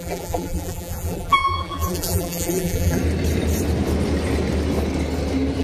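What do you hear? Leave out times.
Locomotive horn sounding two short blasts.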